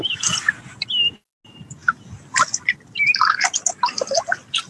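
Birds chirping in short calls, mixed with small scattered clicks and light water sounds. The sound drops out completely for a moment about one and a half seconds in.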